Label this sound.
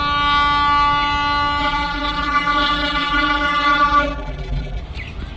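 train horn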